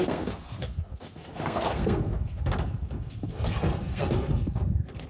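A rubber-topped foam truck bed mat being handled and laid into a pickup bed: irregular thumps, knocks and scuffing, which drop away about five seconds in.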